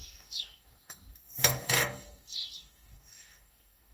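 Small metal tin of Vaseline Lip Therapy being opened: two short scrapes of the lid coming off, about one and a half seconds in and half a second apart, with birds chirping faintly.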